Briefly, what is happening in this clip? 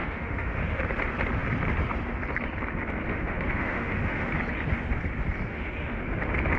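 Riding noise of a Rocky Mountain Thunderbolt mountain bike on a dirt trail: tyres rolling and rumbling over the ground, with wind buffeting the camera microphone in a steady, dull roar.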